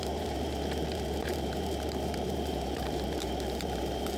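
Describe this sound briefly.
Wood campfire of split logs burning, crackling and hissing.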